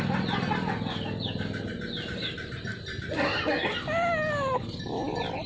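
Chickens clucking, with repeated short high peeps, and a drawn-out whining cry that falls in pitch about three seconds in, followed by a couple of shorter cries near the end.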